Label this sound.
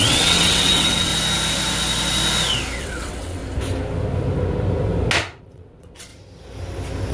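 faucet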